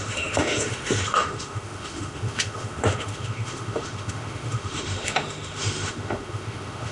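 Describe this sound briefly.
Ground-meat and tomato-paste sauce being stirred in a frying pan: faint, with scattered light clicks and scrapes of the stirring utensil against the pan.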